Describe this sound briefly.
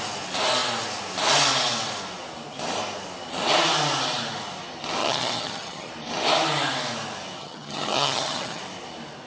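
1982 Honda RS125RW's 125 cc single-cylinder two-stroke racing engine being blipped, about eleven sharp revs in a row, the pitch dropping back after each one.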